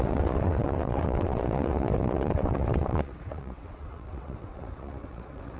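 Strong wind buffeting the microphone, a loud gusty rumble that drops abruptly a little past three seconds in to a much softer rush of wind.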